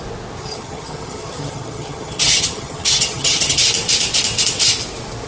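Hair fiber applicator's squeeze bulb being pumped again and again, each squeeze giving a short hiss of air puffing fibers out of the nozzle, about a dozen in quick succession. A single knock follows near the end.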